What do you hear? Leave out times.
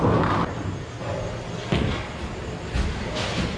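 Bowling alley din.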